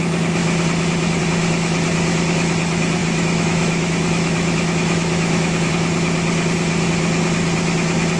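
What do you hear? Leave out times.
Band sawmill running steadily, with a constant motor hum over the hiss of the blade sawing lengthwise through a large trembesi (rain tree) log.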